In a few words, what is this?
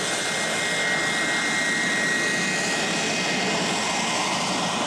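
airplane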